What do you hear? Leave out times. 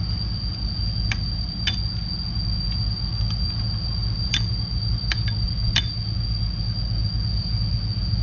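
Irregular sharp knocks and chops of a small metal spade striking into dry, grassy ground, a few at a time with pauses between, over a steady high-pitched whine and a low rumble.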